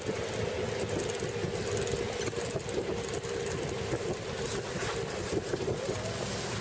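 Safari vehicle's engine running steadily with a low rumble and an even drone as it drives on a dirt track, with wind buffeting the microphone.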